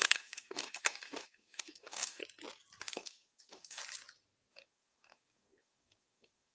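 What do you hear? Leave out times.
Close-miked crunching and chewing of a chocolate-coated ice-cream bar, the hard chocolate shell cracking between the teeth.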